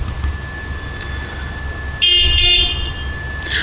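Two short pitched toots in quick succession a little past halfway, over a faint steady high whine.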